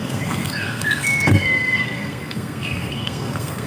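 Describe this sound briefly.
Small birds chirping over and over with short whistled notes, over a steady high-pitched tone.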